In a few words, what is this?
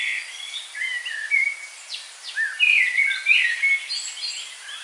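birds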